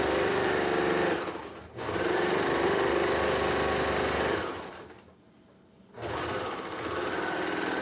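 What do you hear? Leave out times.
Baby Lock Imagine serger (overlock machine) stitching knit T-shirt fabric in a series of stop-start runs.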